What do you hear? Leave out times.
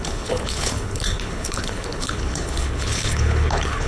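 Close-miked chewing and wet mouth sounds of a person eating rice and steamed hilsa fish by hand, with scattered short sharp clicks throughout.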